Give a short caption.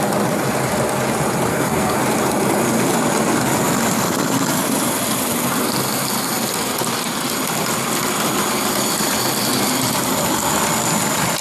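Hornby OO gauge model train, a GWR Holden 101 class 0-4-0 tank locomotive pulling wagons, running along the track with a steady mechanical running noise.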